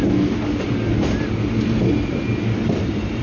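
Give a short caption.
Electric multiple-unit suburban train running, heard from its open doorway: a steady hum with a few sharp clicks from the wheels on the track.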